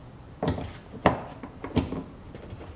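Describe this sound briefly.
Hard plastic parts being handled and pressed into place by hand at a car's wheel well: scattered clicks, knocks and scrapes.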